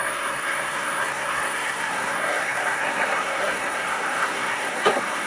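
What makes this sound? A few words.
vehicle engine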